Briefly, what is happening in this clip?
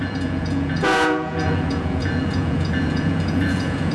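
Union Pacific diesel freight locomotives approaching, their engine rumble growing steadily louder, with the horn sounding as steady high tones throughout.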